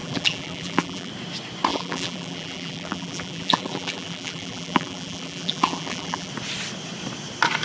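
Tennis play on an outdoor hard court: a dozen or so sharp clicks and knocks at irregular intervals, typical of ball bounces, racket hits and shoe scuffs, the loudest about one and a half, five and a half and seven seconds in. Under them runs a faint, steady high-pitched hum.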